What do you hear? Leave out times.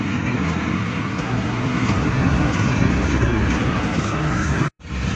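Road traffic with a bus passing close by.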